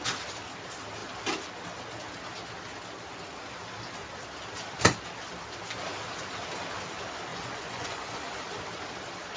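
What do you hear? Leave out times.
Dry-stone sink base being built up with stones and mortar.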